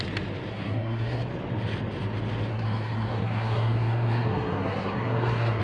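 Street traffic noise, with a low engine hum that swells and drops away, and a short click just after the start.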